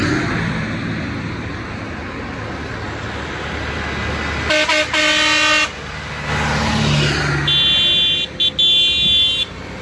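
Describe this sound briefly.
Farm tractors driving past one after another on a wet road.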